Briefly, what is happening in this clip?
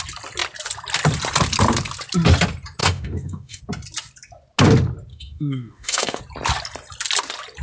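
Irregular thunks and knocks of a freshly caught fish, hands and fishing line being handled against the inside of a small boat's hull while the fish is unhooked.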